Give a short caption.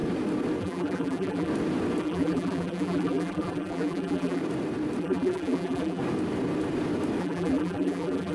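A metal lathe running steadily while a small twist drill in the tailstock chuck drills a hole through hex bar stock spinning in the chuck.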